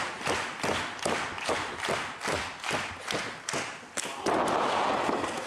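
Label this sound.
clapping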